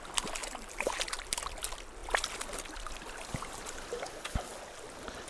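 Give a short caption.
Shallow stream running over gravel, with scattered small splashes and knocks as a small rainbow trout is netted in the water.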